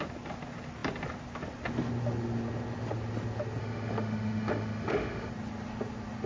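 Screwdriver driving small screws into a plastic steering column cover: scattered light clicks and ticks of metal on plastic, the sharpest near the end. A low steady hum sets in about one and a half seconds in.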